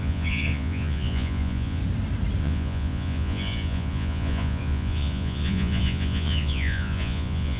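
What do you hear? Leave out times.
Birds chirping in short, high calls.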